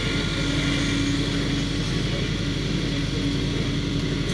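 Fire engine running steadily: a low, even engine hum with a constant tone.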